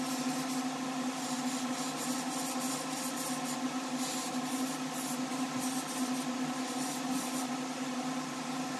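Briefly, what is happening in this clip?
Small airbrush compressor running with a steady hum, with faint hisses of air coming and going as the airbrush sprays gold metallic paint.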